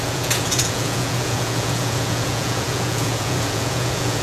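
Steady low hum with an even hiss over it, like a fan or ventilation running, with a few faint ticks about half a second in.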